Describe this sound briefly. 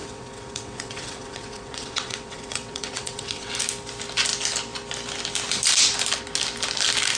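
Plastic packaging crinkling and light clicks of plastic toy parts being handled.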